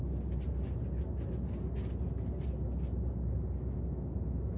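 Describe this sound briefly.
Steady, loud low rumble of an Airbus A330 airliner heard from inside the passenger cabin, with faint light clicks and rattles over it.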